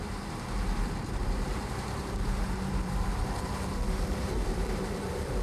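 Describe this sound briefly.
New Holland FR500 self-propelled forage harvester running steadily under load as it chops grass, a dense mechanical drone with a low rumble and a hiss.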